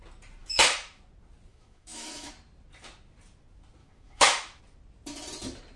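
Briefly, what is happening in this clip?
Multi-pump pneumatic air rifle being fired and handled: several sharp cracks.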